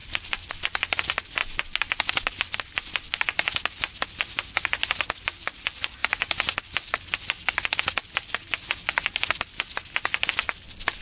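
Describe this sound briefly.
Asalato (kashaka) being played: two pairs of shakers on cords are swung and flipped so the shells click against each other and rattle in a fast, continuous rhythm.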